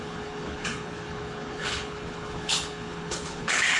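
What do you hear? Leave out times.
Scattered knocks and clinks of metal parts being handled while someone rummages for a chainsaw bar.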